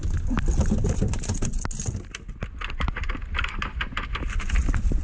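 Wind buffeting the microphone in steady rain, with many small irregular taps and clicks and a stretch of hiss in the middle.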